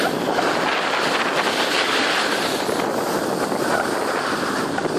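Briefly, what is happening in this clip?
Steady rushing noise of a snowboard running down a groomed slope: the board scraping over the snow, with wind buffeting the microphone.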